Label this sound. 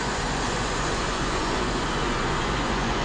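bus engine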